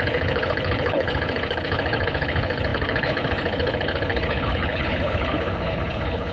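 Ford 3610 tractor's three-cylinder diesel engine running with a steady, even beat, fading slightly toward the end. There is a single short knock a little under a second in.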